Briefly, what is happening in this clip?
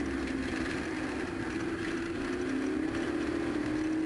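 Race truck's engine running hard and loud.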